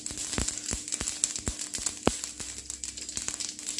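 Spice seeds crackling in hot oil in a stainless steel kadai: scattered, irregular sharp pops over a faint sizzle, the sign the oil is hot enough for tempering.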